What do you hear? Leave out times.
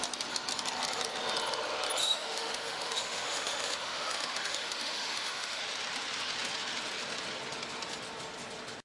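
G-scale garden model train running on its track, its wheels clicking on the rails.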